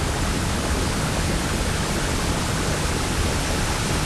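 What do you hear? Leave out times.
Steady rushing noise, like a hiss, that slowly grows louder.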